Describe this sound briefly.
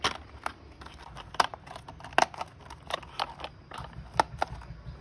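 Hard plastic toy school bus parts clicking and knocking together as the snap-fit body is pressed onto its chassis by hand, with no screws. About a dozen sharp, irregular clicks.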